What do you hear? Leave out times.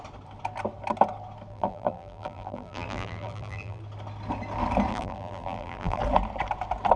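Propain Tyee mountain bike rolling over a rough dirt track: frame and chain rattling, with irregular knocks from the bumps and fast, fine clicking of the rear hub while coasting.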